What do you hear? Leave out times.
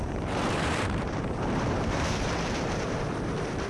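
Wind buffeting a phone's microphone aboard a speedboat running at speed, a loud steady rushing roar with the boat's water noise underneath.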